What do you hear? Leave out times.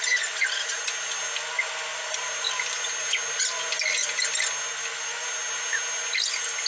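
Close-up eating sounds of several people eating pancit bihon rice noodles: irregular chewing and mouth clicks, with forks clicking and scraping against stainless steel trays.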